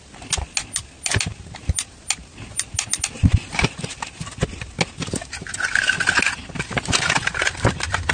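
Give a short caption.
Hands handling small cardboard and plastic model-house parts and wire on a tabletop, in sped-up footage.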